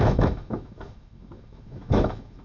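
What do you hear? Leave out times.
Plastic deck hatch on a kayak being pressed into its opening and its lid worked shut and open: a series of knocks and thunks.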